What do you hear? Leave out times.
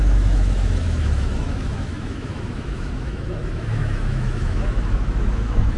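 Street traffic.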